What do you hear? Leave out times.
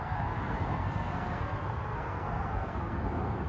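Steady noise of highway traffic.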